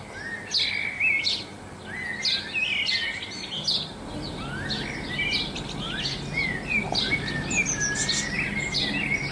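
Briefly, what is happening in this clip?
Small garden songbirds chirping and twittering faintly: a steady scatter of short, high chirps.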